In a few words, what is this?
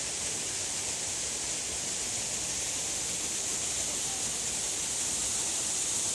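ambient noise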